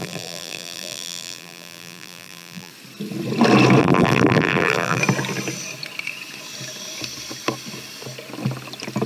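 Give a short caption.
A scuba diver breathing on an open-circuit regulator, heard through an underwater camera's microphone.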